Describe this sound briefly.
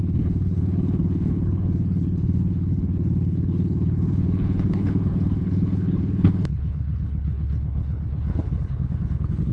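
Kawasaki Vulcan 1700 Vaquero's V-twin engine running at low street speed, a steady low rumble heard from on the bike.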